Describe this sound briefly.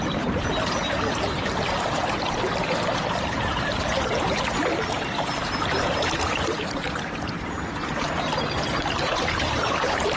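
Tuckasegee River current rushing and gurgling steadily, heard close to the water's surface.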